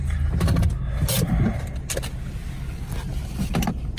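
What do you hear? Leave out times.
Subaru idling while someone opens the driver's door and climbs out: a string of sharp clicks and knocks over the engine's low hum.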